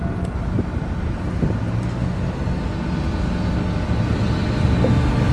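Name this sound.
train horn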